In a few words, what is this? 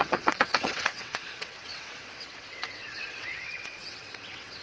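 footsteps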